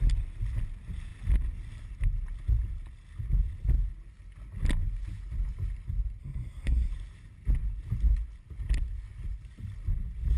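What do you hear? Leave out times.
Wind buffeting the microphone in uneven gusts of low rumble, over the wash of water along a dragon boat's hull as the crew paddles, with occasional sharp knocks.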